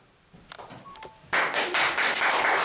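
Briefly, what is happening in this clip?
Audience applauding: a few scattered claps.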